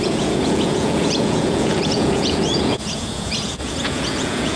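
Small birds chirping in short, scattered high calls over a steady low rushing noise that drops away about three seconds in.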